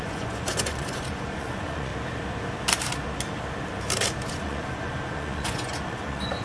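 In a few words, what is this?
tongs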